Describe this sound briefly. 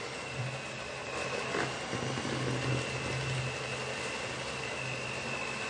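Electric hand mixer running steadily, its beaters churning thick ground-fish paste in a plastic bowl, with a constant motor whine over a low hum. The paste is being beaten until it turns thick and dense.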